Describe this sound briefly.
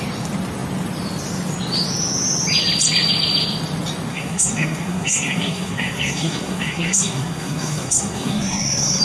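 Birds chirping and calling over a low steady hum.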